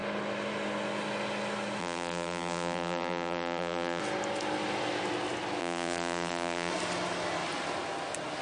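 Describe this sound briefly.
Outboard motor of a small speeding motorboat running at high speed with the hiss of spray and wake, growing louder as the boat approaches.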